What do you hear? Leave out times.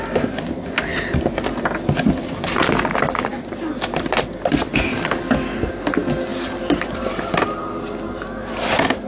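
Scattered clicks and knocks from things being handled on a wooden floor.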